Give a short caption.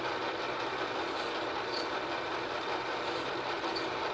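Film projector running, with a steady motor whir and the clatter of film being pulled through the gate.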